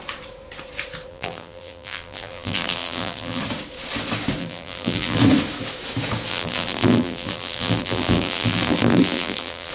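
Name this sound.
plastic bag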